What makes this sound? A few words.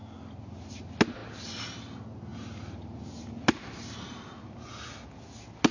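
axe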